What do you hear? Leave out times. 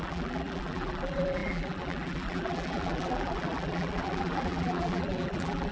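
Steady hum inside an Osaka Monorail car standing at the platform.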